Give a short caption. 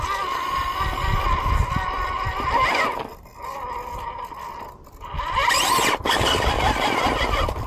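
Class 2 RC rock crawler's electric motor and Stealth X transmission whining in short throttle bursts as it works up a steep rock, the pitch rising as it pushes.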